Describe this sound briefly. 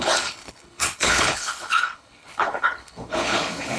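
Plastic strapping bands being pulled off a cardboard shipping carton.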